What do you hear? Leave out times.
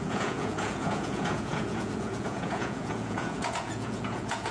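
Hydraulic breaker on a Hitachi excavator hammering rock with rapid, continuous blows over the excavator's diesel engine running.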